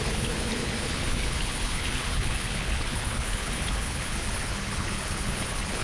walk down the seasonal dry spring bed
Poljčane, Slovenia, July 2014